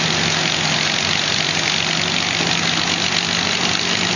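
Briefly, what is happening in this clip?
Engine-driven 1931 Gleaner combine running steadily in the field, its Ford Model A four-cylinder engine driving the threshing machinery.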